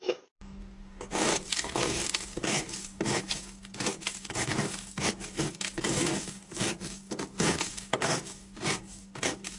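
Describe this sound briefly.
Crisp crunching and crackling as freezer frost is bitten and chewed, in separate sharp crunches with short pauses.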